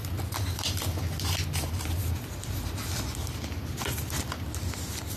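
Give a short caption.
Plastic packaging and glossy sticker sheets being handled: irregular crinkling and rustling with small clicks and taps, over a low steady hum.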